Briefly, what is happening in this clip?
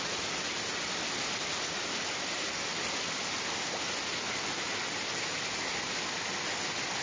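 Heavy downpour of rain splashing onto water-covered concrete: a steady, even hiss that neither builds nor breaks off.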